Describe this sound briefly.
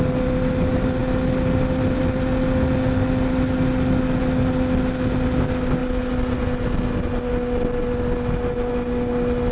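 Kawasaki ZX-10R's inline-four engine, breathing through a Graves full titanium race exhaust, holding a steady cruising note at freeway speed, its pitch drifting only slightly, over a low rush of wind and road noise.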